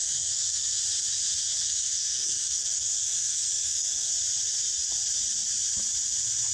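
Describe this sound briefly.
Steady, high-pitched hiss of an insect chorus, unbroken throughout.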